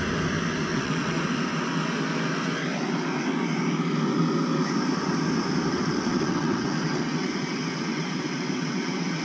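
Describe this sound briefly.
Handheld gas torch burning with a steady hiss, its flame held on a copper water pipe to heat the joint for soldering.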